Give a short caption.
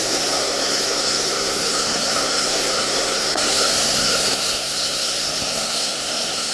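White water churning and rushing through the stopper below a river weir.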